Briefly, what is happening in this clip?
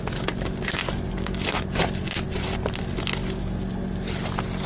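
Thick slime being kneaded and stretched by hand, giving a stream of small sticky clicks and pops.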